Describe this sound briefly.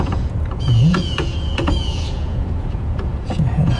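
Screwdriver working the terminal screws of a circuit breaker while wire leads are handled: scattered small clicks and scrapes over a steady low hum.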